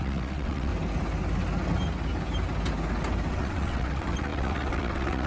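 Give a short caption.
Farm tractor diesel engine running steadily.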